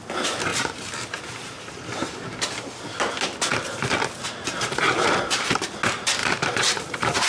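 Irregular knocks and clatter of shop gear being handled, sparse at first and growing denser and louder in the second half.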